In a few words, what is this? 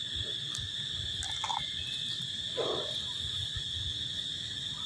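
insects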